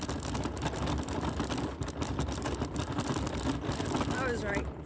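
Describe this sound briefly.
Wheels rolling over a rough dirt track.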